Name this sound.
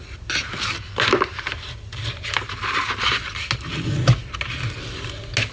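paper rubbing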